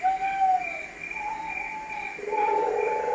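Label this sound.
cricket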